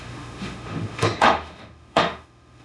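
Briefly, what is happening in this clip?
Scattered clicks and knocks from a metal tape measure being handled against wooden framing.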